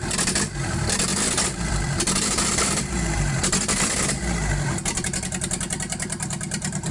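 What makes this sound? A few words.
diesel engine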